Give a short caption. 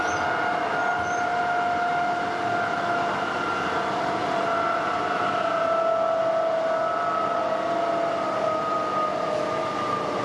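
Perth suburban electric train running, heard from inside the carriage: a steady rumble and rail noise under a two-note whine.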